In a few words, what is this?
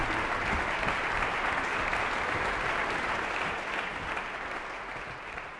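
applause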